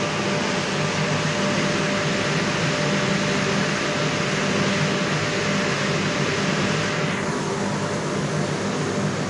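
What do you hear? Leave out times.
Automatic wet blasting machine running: a steady hiss of water-and-abrasive slurry spraying inside the cabinet over a constant machine hum.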